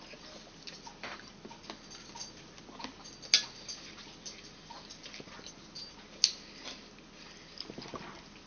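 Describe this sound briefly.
Eating sounds at a dinner table: scattered sharp clicks of spoons on plates and bowls, and chewing of crackers.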